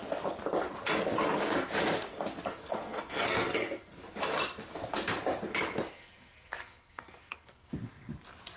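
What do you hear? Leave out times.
Stone Clovis preform being worked with a small hand-held punch.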